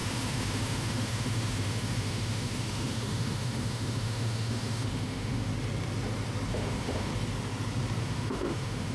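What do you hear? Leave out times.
Broccoli florets sizzling in a hot stainless steel pan.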